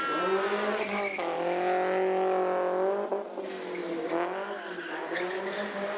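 Daihatsu Gran Max van driven hard through a slalom: engine revving up and down while the tyres squeal as it slides around the cones. The pitch rises and falls several times.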